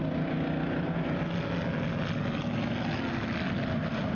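Engines of a pack of race cars and pickup trucks running together as they lap an oval short track, a steady continuous engine noise.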